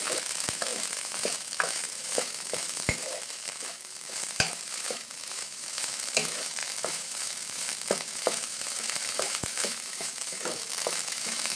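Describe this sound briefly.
Cold cooked rice with duck egg sizzling in hot oil in a pan while a wooden spatula stirs it, scraping and knocking against the pan at irregular moments. The rice is being fried until slightly crisp.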